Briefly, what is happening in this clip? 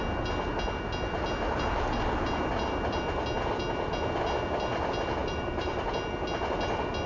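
A railroad crossing bell rings rapidly and steadily while a passenger train rumbles and clatters past over the crossing.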